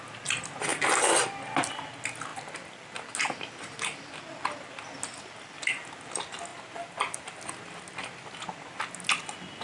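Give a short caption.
Close-up chewing and mouth sounds of a person eating fish curry and rice by hand.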